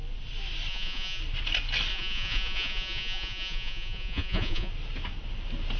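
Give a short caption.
Steady low engine rumble heard inside a stationary vehicle's cab, with a few sharp clicks and knocks.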